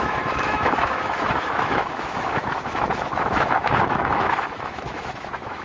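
Wind buffeting the microphone: a rough rushing noise that swells and eases in gusts, with road traffic mixed in beneath it.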